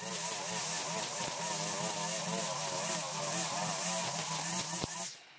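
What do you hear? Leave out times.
Petrol two-stroke string trimmer (weed eater) running at high revs as it cuts down long grass, its line whirring through the growth.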